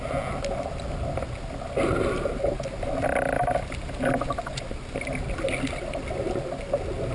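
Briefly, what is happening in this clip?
Muffled underwater ambience heard through a camera housing.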